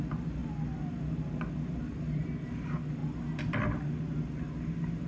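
A knife cutting a peeled hard-boiled egg on a wooden cutting board, with a faint click about one and a half seconds in and a sharper knock nearly four seconds in, over a steady low hum.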